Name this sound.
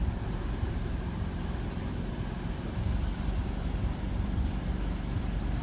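engine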